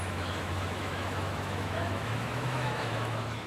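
A Ferrari's engine and exhaust running at low revs as the car pulls slowly away: a steady deep rumble, with street traffic noise behind it.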